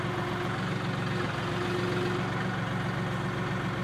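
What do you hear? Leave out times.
John Deere 5075E tractor's diesel engine running steadily.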